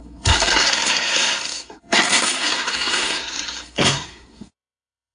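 Coins dropped onto a hard surface three times: the first two drops spill and rattle for about a second and a half each, and the third is a short clatter.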